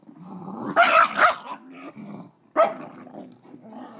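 Pug growling and barking while guarding its chew bone from a reaching hand, in a loud outburst about a second in and a shorter sharp one near three seconds.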